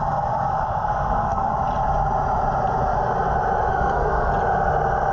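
Steady, muffled underwater noise picked up by a submerged camera, a constant hum over a low rumble, with a few faint ticks.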